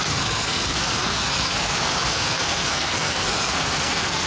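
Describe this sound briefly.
Torrential cloudburst rain pouring onto a flooded paved lot: a dense, steady hiss of drops splashing into standing water, unbroken throughout.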